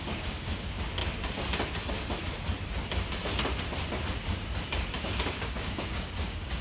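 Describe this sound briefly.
R160 subway train rolling past and pulling away: a heavy steady rumble with the clickety-clack of wheels over rail joints.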